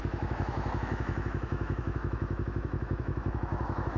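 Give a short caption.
Kawasaki Ninja 250R's parallel-twin engine idling steadily with the bike at a standstill.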